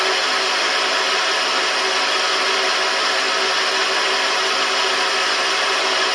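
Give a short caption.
Benchtop mini milling machine running steadily.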